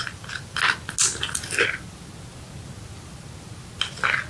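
Plastic spoon stirring a thick henna-and-cocoa paste in a small jar: a string of short, faint scraping strokes that stop about two seconds in and start again near the end.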